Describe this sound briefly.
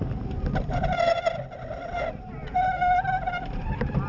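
Bicycle brakes squealing in three or four drawn-out, high tones as the cyclocross bikes slow hard for a turn, over steady rolling and wind noise.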